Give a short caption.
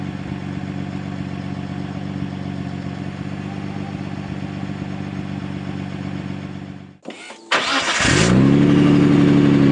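Nissan R32 Skyline GT-R's RB26DETT twin-turbo straight-six running through a Midori titanium muffler.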